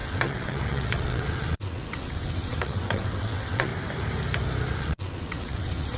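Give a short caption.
Vegetables sizzling in a steel kadai over a gas burner.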